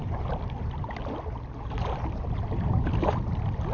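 Small waves lapping and gurgling against the shoreline rocks, over a steady low rumble of wind on the microphone.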